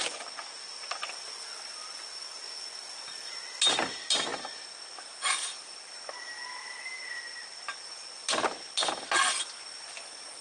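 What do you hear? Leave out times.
Kitchen utensils clinking and knocking against pots and dishes at irregular intervals, over a steady high insect drone.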